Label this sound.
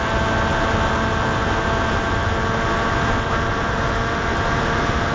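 RC plane motor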